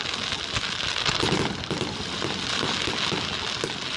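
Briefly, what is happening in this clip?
Aerial fireworks display.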